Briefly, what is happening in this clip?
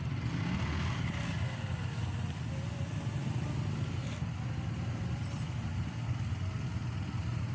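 Steady low vehicle rumble with a few faint clicks.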